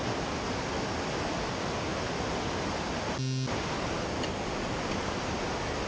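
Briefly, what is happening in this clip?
Fast creek rapids rushing steadily, an even roar of whitewater.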